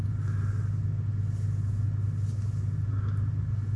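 A steady low background hum, with faint soft rustles about half a second in and again about three seconds in.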